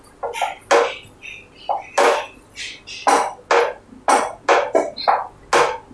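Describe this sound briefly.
Ground-wheat batter poured into a non-stick kadhai.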